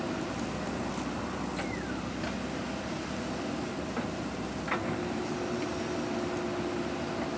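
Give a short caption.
JCB backhoe loader's diesel engine running steadily under load while the backhoe arm digs, with a tone that comes and goes over the engine drone.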